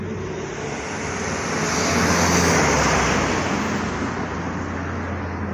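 A motor vehicle drives past on the street, its tyre and engine noise swelling to a peak about two seconds in and then fading away, over a steady low traffic hum.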